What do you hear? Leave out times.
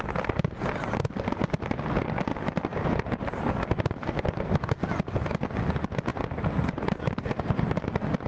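Fireworks display: a rapid, unbroken series of bangs and crackles from aerial shells bursting.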